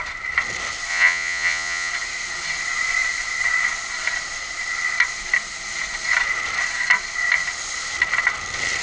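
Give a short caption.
Sound picked up by a small camera riding on a two-stage high-power rocket in flight: a steady high whine with a soft rush of air beneath it, broken by irregular sharp clicks and knocks from the airframe.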